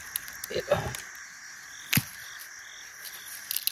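Sharp snaps and cracks of shrub branches and twigs being broken by hand for firewood, a handful spread over the few seconds, the loudest about two seconds in and a quick cluster near the end. Under them runs a steady background chorus of forest creatures.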